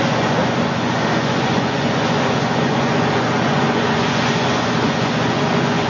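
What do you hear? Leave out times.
KiHa 40 diesel railcar's original DMF15HSA engine running under power, heard from inside the car.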